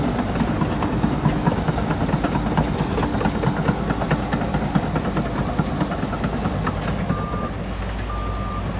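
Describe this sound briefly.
Komatsu D61EX bulldozer working: its diesel engine running hard under load, with constant rattling and clatter.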